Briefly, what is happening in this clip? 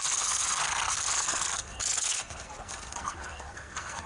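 Adhesive tape pulled off its roll.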